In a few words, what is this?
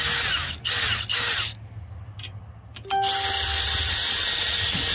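cordless drill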